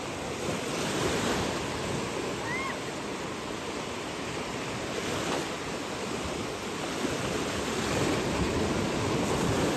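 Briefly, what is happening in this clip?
A steady wash of sea waves and wind, with gusts of wind hitting the microphone several times.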